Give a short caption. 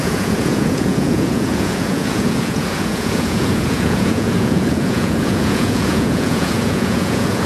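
Boat engine running steadily as a low hum, under wind on the microphone and the rush of water along the hull.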